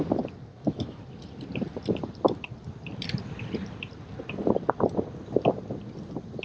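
Wind buffeting the microphone in irregular crackling gusts, from a strong headwind while cycling.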